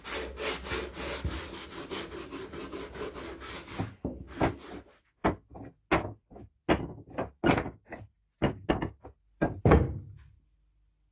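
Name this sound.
hand tool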